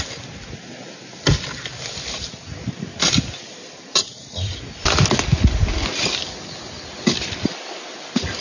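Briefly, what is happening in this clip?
A hoe chopping into soil and leaf litter.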